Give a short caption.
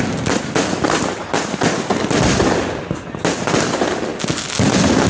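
Fireworks bursting overhead in rapid succession.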